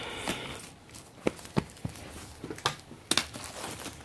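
Clear plastic packaging bag crinkling as a card puzzle box is slid out of it: a rubbing rustle for about the first second, then several sharp crackles.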